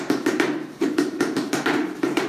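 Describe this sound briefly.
Repeated scraping and rubbing strokes of a small block drawn back and forth by hand over cement tile adhesive on a concrete floor.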